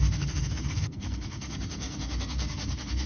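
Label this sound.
baking soda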